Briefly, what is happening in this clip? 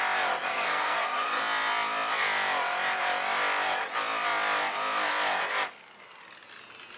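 Angle grinder running a buffing wheel against an aluminium truck wheel, cutting the wheel centre with polishing compound.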